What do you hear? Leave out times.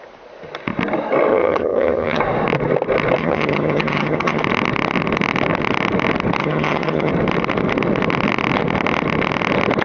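GT Force Carbon mountain bike rolling fast down a dirt trail, heard through an action camera fixed to the bike: a steady rush of tyre and wind noise with constant clattering and rattling over the bumps.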